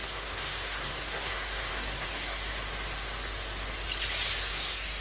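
Koi fish and spice paste cooking in a wok with a little water just added: a steady sizzling hiss, with a brief louder swell about four seconds in.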